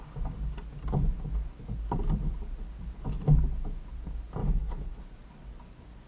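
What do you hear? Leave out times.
Irregular knocks and bumps on a plastic kayak as its paddle and gear are handled, carried through the hull to the kayak-mounted camera, over a low rumble.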